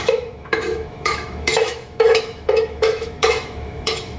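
A metal cooking pot being knocked repeatedly, about two sharp knocks a second, each with a short ring, as the last spaghetti is knocked out of it into a baking dish.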